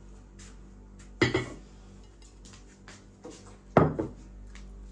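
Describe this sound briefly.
White ceramic plates and bowls being set down and stacked on a wooden table, clinking against each other.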